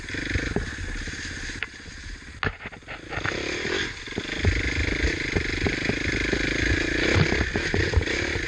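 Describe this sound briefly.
KTM 450 XC-F single-cylinder four-stroke dirt bike engine working hard up a rocky climb, revving up and dropping off with the throttle, with rocks clattering and knocking under the bike.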